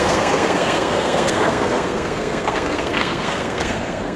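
Small waves washing and foaming over a rocky reef flat at the shoreline, a steady rush of surf.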